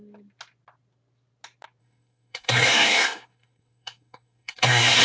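Ninja blender motor run in two short pulses: a burst of under a second about two and a half seconds in, then a longer one about four and a half seconds in whose pitch rises as the blade spins up. A brief low hum comes right at the start.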